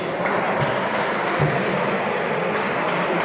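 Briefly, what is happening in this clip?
Crowd noise in a sports hall: many voices talking and calling at once, with scattered sharp knocks.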